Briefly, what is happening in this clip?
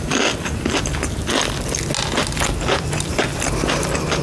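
Close-miked eating sounds of crispy fried chicken: chewing, with crunchy bites into the fried coating.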